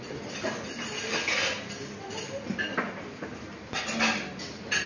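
Irregular clinking and rattling, like dishes or cutlery being handled.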